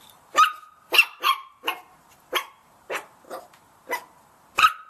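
Chihuahua puppies barking at a cat: about nine short, sharp, high yaps at uneven intervals.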